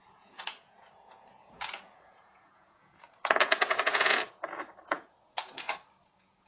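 Power Rangers morpher toy and its power coins being handled: separate clicks and clinks, with a rapid clatter lasting about a second near the middle, as coins are fitted into the morpher.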